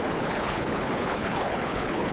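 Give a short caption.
Steady blizzard wind blowing.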